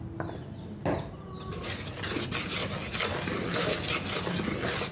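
A spoon stirring dry flour in a plastic bowl: one knock about a second in, then a steady scratchy scraping and rustling of the powder from about two seconds on.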